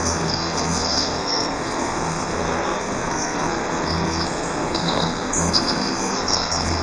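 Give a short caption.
Small songbirds chirping and twittering, many short high calls in quick succession, over a steady background hiss.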